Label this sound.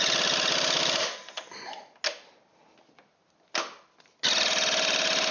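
impact wrench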